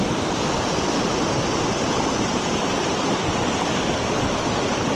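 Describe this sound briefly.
Steady rush of river current flowing over rocks.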